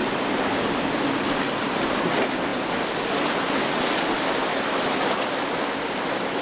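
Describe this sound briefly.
Rough inlet water: waves breaking and churning in a steady rush.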